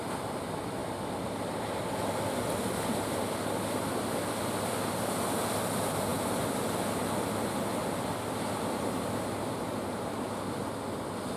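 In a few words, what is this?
surf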